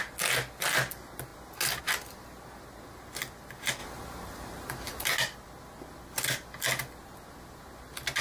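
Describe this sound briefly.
Metal palette knife scraping texture paste across a stencil, in short dry strokes.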